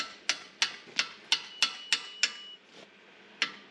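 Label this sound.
power tool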